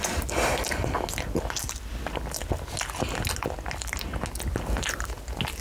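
A child biting and chewing a soft yellow jelly ball close to a clip-on mic: a steady run of small mouth clicks and crackles.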